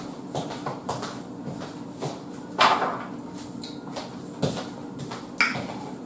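Scattered light knocks and clunks of a small hookah being fetched and handled, with a few louder knocks midway and near the end, over a faint steady hum.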